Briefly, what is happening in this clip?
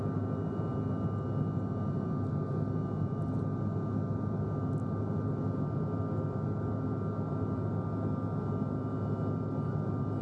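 Cabin noise of a Bombardier CRJ900 climbing out after takeoff: a steady, loud jet roar from its rear-mounted GE CF34 turbofans, heard from inside the cabin with a steady high whine over it.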